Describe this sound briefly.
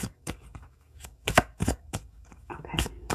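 A deck of cards shuffled by hand.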